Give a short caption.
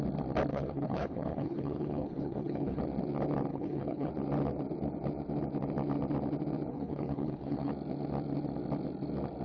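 Vehicle engine running steadily while driving slowly, with wind buffeting the camera's microphone.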